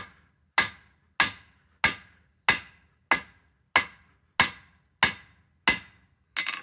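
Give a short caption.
Blacksmith's hand hammer striking red-hot high-carbon steel on an anvil, forging an adze from an old hammer.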